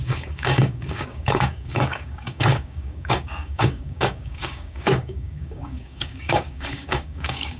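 Hands squeezing and stretching a soft blue slime, which gives irregular sharp clicks and pops as air pockets in it are pressed, about one or two a second.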